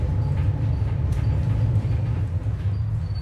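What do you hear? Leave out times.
Wellington Cable Car, a cable-hauled funicular, running on its rails.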